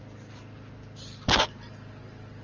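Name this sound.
paintbrush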